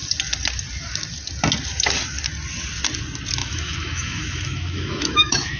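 Hot oil sizzling faintly in a hammered metal karahi, with a few light clicks of a metal slotted spoon against the pan.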